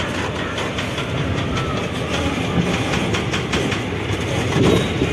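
Passenger train coach rolling slowly out of a station, heard from inside: a steady rumble of wheels on the rails with light clicks, and a louder knock about four and a half seconds in.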